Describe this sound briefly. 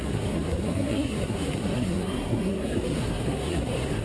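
BMW motorcycle engine accelerating.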